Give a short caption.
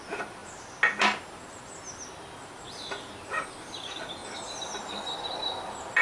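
Scattered metallic clinks and knocks of a steel bar and scaffolding tube being handled and set against a differential casing and socket tool.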